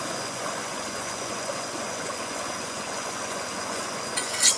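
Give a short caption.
Shallow river water rushing and burbling steadily over rocks.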